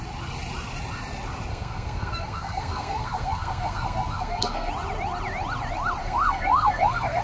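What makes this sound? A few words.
siren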